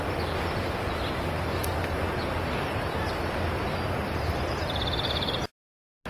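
Outdoor ambience: a steady low rumble with faint bird calls above it. It cuts off abruptly to silence near the end.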